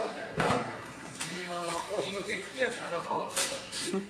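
Two sharp thuds, one about half a second in and one near the end, among voices from a playing video clip.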